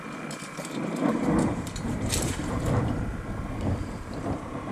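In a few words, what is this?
fishing gear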